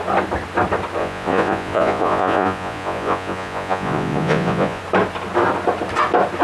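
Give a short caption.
Handling noise from an HDMI plug being fumbled into a TV's side port: light plastic scrapes and several sharp clicks as the plug is turned and pushed home, with a few low murmurs and breaths.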